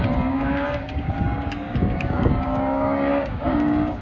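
Rally car engine accelerating hard, its pitch climbing and then dropping at gear changes, once about halfway through and again near the end.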